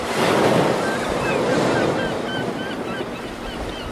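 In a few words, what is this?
waves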